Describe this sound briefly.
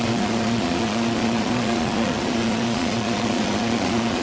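Industrial machinery running steadily, an electric motor-driven machine in a plastics-processing plant: a constant low hum of several fixed tones over a rushing noise.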